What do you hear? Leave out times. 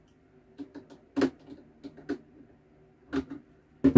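Pliers and a screwdriver clicking and knocking against the open metal chassis of a Bosch amplifier: irregular taps and clicks.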